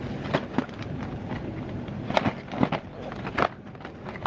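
Cardboard multipacks of yogurt cups being set down and shuffled in a metal shopping cart: about six sharp knocks and taps over a steady store hum.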